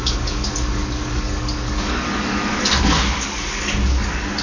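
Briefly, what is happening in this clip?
Flood coolant splashing from a CNC vertical mill's nozzles over the machine's steady hum. A few clunks come from the tool changer as it swaps the spot drill for a drill.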